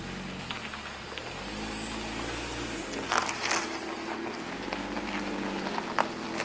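Porsche Cayman engine running at low revs as the car pulls slowly across a gravel track, its pitch stepping up and down. Tyres crunch on the gravel, with a few sharp crackles of stones about halfway through and near the end.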